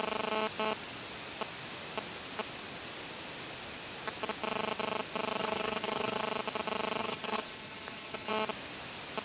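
A cricket's high-pitched trill, rapid even pulses without a break. Fainter steady tones with overtones come and go underneath.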